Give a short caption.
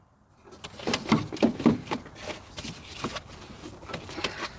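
Plastic air filter housing of a 2006 Chevy Silverado 1500 being unscrewed and opened with a screwdriver. A string of sharp clicks and clatters as the screws, the tool and the plastic lid are handled.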